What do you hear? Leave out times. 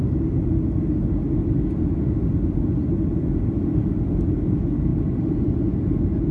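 Steady low rumble of a Boeing 737-800's CFM56 engines and airflow, heard inside the passenger cabin in flight, with a faint steady high tone above it.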